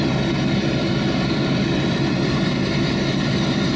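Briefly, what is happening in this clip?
Tractor engine running steadily under load, driving a grain conveyor that is loading corn into railway hopper wagons: a continuous engine drone.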